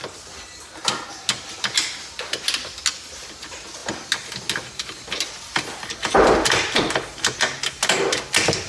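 Hand tools and loose engine parts clicking and knocking against a Kawasaki KZ400 crankcase and a steel workbench during teardown. The sharp clicks are scattered at first, then come louder and more often from about six seconds in.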